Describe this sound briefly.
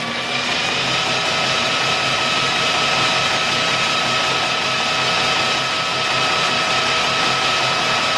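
Metal lathe running with a steady gear whine while a homebrew high-speed steel tool takes a turning cut along a metal bar, peeling off curling swarf.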